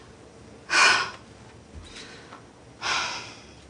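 A woman sighing: two faint breathy sighs about two seconds apart.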